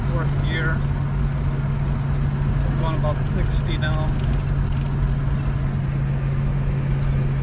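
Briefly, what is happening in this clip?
Car engine heard from inside the cabin, pulling at part throttle with its pitch rising.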